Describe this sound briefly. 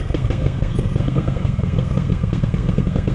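Trials motorcycle engine running at low revs with a rapid, even firing beat as the rider works through the section.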